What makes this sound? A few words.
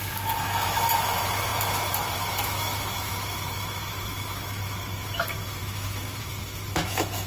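gas stove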